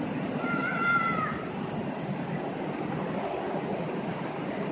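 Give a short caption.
Automatic rollover car wash at work: rotating brushes scrubbing a car under water spray, a steady wash noise throughout.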